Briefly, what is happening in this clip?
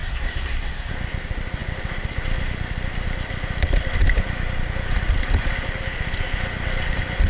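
Riding noise of a mountain bike on a rough dirt trail, recorded by a camera mounted on the bike: a steady low rumble with rattles and occasional sharp knocks as the bike goes over bumps.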